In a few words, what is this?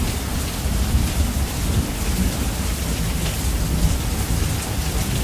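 thunderstorm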